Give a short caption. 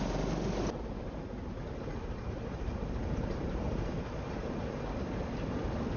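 Airboat's engine and big air propeller running loud and steady as the boat comes in to dock.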